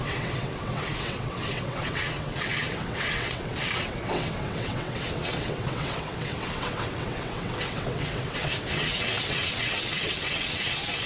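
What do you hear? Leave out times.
Paintbrush bristles scrubbing and swirling thick paint on paper: a dry, rasping rub in many short strokes.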